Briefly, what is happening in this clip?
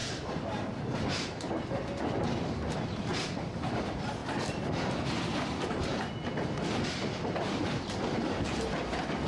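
Vintage railroad passenger car rolling on the track behind a steam locomotive: a steady, loud rumble of the running gear, with frequent clicks and knocks from the wheels and the car.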